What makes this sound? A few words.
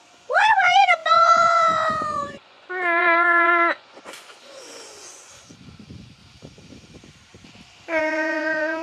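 child voice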